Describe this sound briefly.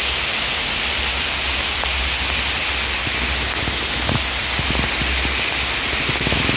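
Heavy rain falling in a steady hiss, with scattered sharp taps.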